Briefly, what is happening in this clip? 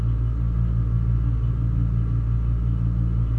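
A steady low hum that holds unchanged throughout.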